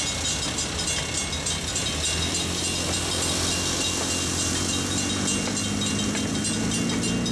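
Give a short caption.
A procession of railway speeders, small gasoline track motor cars including a Fairmont, running by one after another on the rails, their engine drone swelling as each car passes. A rapid, even ringing, likely the crossing signal's bell, sounds over them.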